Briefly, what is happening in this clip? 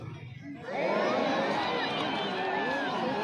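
A large crowd of football spectators murmuring.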